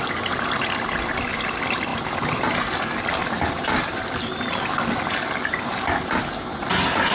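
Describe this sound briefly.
A tomato-and-pepper stew bubbling steadily in a pot, with a few sharp knocks and clatters.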